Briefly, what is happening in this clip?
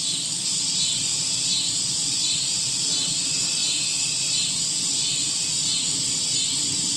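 Summer evening insect chorus.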